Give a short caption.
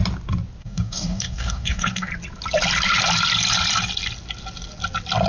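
Close-up kitchen handling sounds: a knife splitting and scraping a vanilla bean on a plastic cutting board, with many small clicks, taps and scrapes.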